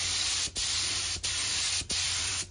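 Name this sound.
spray gun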